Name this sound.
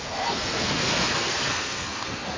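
waves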